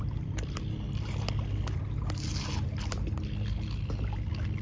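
Small lake waves lapping and trickling among shoreline rocks, with many short splashing ticks and a brief louder wash about halfway through, over a steady low rumble.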